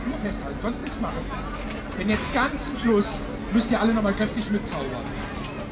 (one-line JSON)
{"title": "Löhrrondell, Magician, Koblenz, Deutschland - Löhrrondell 11, Magician", "date": "2017-05-20 11:56:00", "description": "Binaural recording of the square. Elenvth of several recordings to describe the square acoustically. At the children's day the square was full of entertainment for children, beyond others a magician whose show is audible. There is one omission since the children were too loud...", "latitude": "50.36", "longitude": "7.59", "altitude": "79", "timezone": "Europe/Berlin"}